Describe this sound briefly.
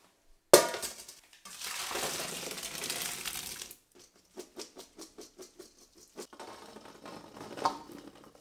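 Metal kitchenware in several separate bursts.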